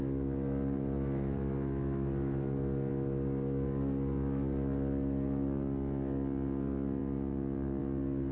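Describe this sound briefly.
Italjet Dragster 125 cc scooter's engine heard through an Akrapovic racing slip-on muffler with its baffle removed, running on the move at a fairly even speed, its pitch drifting only slightly up and down. Ridden inside a road tunnel.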